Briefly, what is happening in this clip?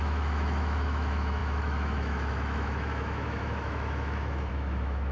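Allis-Chalmers 7045 tractor's six-cylinder diesel engine running loud and steady while rolling out a gravel pad with a land roller.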